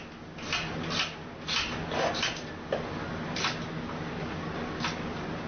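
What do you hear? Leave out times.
Hand tools clinking on steel suspension parts while a lower control arm bolt is being fitted: scattered sharp metallic clicks and knocks, irregularly spaced, over a steady low hum.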